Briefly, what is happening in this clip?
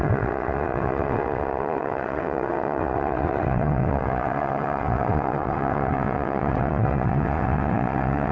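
ATR 72-500 twin-turboprop airliner taxiing, its Pratt & Whitney PW127 engines and propellers giving a steady drone with a hum of several tones.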